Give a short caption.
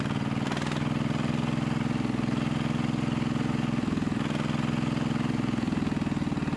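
DIY miniature power tiller running steadily as its iron cage wheels drive a small plough through sand.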